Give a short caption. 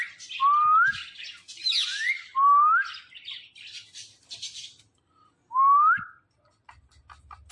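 Indian ringneck parrot whistling: a short rising whistle repeated about a dozen times at uneven intervals.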